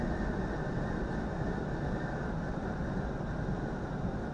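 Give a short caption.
Steady drone of a semi truck cruising at highway speed, heard inside the cab: engine and tyre noise, strongest in the low end and unchanging throughout.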